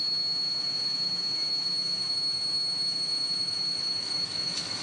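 A 1½-inch insert drill in a Hwacheon CNC lathe drilling 1018 cold-rolled steel at 1500 RPM, with a steady high-pitched singing squeal over the hiss of flood coolant spraying. The singing is a sign, the machinist thinks, that the drill insert is getting a little worn.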